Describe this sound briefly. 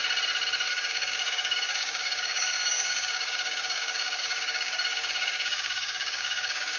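Metal lathe running while a cutting tool turns a white fluoroplastic (PTFE) part, a steady whine with several high tones.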